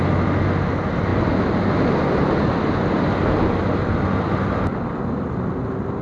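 Motorcycle riding noise: steady engine drone under a loud rush of wind on the microphone. The high hiss of the wind drops suddenly about four and a half seconds in.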